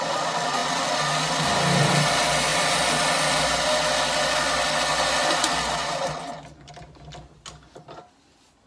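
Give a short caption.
Benchtop mini metal lathe running.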